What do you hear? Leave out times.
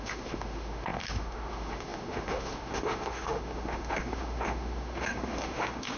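Chewing of chewy mozzarella-cheese-filled rice cakes, heard as many small irregular mouth clicks and smacks.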